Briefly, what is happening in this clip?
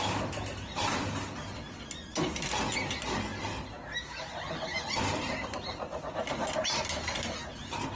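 Irregular clicks, knocks and scrapes from a wire-mesh cage holding an Asian palm civet, rattling as it is handled and as the animal moves inside.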